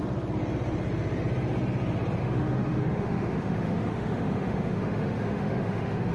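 John Deere 6403 tractor's four-cylinder diesel engine running steadily under load while pulling a subsoiler through the soil, heard from the open operator's seat.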